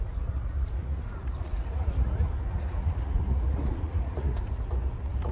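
Wind rumbling on the microphone, with indistinct chatter from people nearby and a few light clicks.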